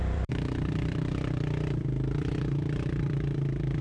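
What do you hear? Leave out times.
Off-road vehicle engine running and revving under load as it crawls up a steep, rutted dirt climb, pushed along by several people. The engine pitch rises and falls.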